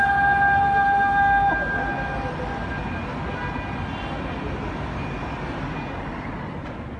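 Muezzin's call to prayer sung in the Uşşak makam: a long held note ends about one and a half seconds in with a short falling slide, then the sound fades away slowly in its echo over a low background hum.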